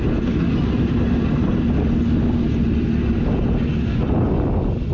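1000 cc superbike engine running at steady revs under a dense low rumble; its steady note fades about four seconds in.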